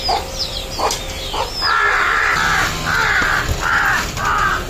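A bird calling: about five harsh calls in a row, a little over half a second apart, starting about two seconds in, after a few thin high chirps.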